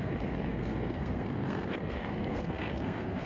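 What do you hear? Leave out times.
Single-engine light aircraft's engine and propeller droning steadily inside the cabin, with wind noise through the open door.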